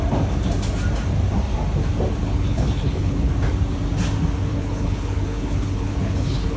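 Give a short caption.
Cabin noise of an SMRT C151B metro train running along the line: a steady low rumble with a constant hum, and a few sharp clicks from the wheels and car body.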